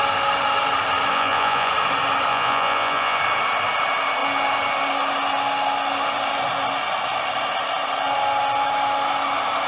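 CNC router spindle running at high speed with a V-shaped engraving bit cutting grooves into a wooden board: a steady high whir with cutting noise, and fainter lower tones that come and go as the axes move.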